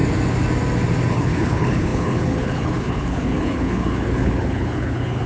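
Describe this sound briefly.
Caltrain diesel-hauled bilevel passenger train pulling out and moving away.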